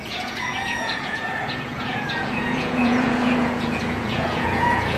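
Roosters crowing, several long held calls overlapping, with small birds chirping.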